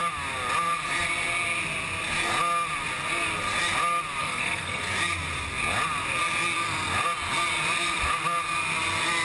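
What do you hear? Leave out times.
Yamaha KT100 two-stroke kart engines racing flat out, heard from on board a kart running nose to tail with another. The pitch keeps rising and dropping as the engines rev down into the turns and wind back up out of them.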